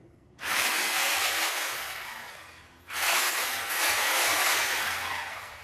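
Corded angle grinder run twice in quick succession: each time it starts suddenly with a loud, hissing whir and then dies away over a couple of seconds.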